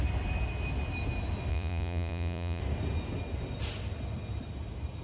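Express passenger train passing close by: the locomotive and then the coaches rumbling past on the rails, with a steady high whine over the rumble and a short hiss about three and a half seconds in.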